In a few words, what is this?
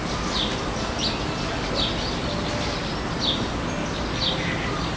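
bird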